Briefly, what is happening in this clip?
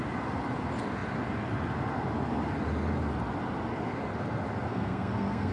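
Steady road traffic: cars and vans passing close by, with a constant wash of tyre and engine noise.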